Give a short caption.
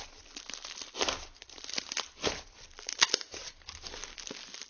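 Inflated, whipped mochi-texture slime squeezed and pressed between the hands, its trapped air bubbles popping in a steady stream of small crackles and sizzles.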